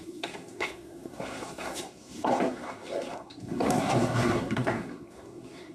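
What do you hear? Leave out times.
A wooden spoon knocking and scraping against an aluminium pot while chopped onion, tomato and green pepper are stirred.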